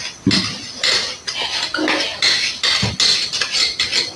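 Powdered sugar being tipped and shaken out of a small glass bowl into a mixing bowl: a series of irregular light knocks, clinks and scrapes of dish against dish.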